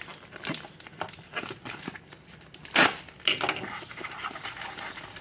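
White plastic bubble mailer being torn open and crinkled by hand: a run of scratchy crackles with one louder, short tearing sound about two and a half seconds in.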